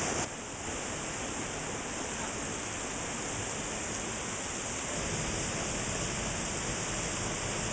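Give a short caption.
Rushing water of a rocky mountain river tumbling over boulders in small cascades.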